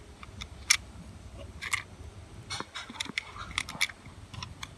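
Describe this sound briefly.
Scattered small clicks and taps of a screwdriver working the terminal screws of a plastic electrical wall socket while the green earth wire is pushed into its terminal, with a few short clusters of ticks.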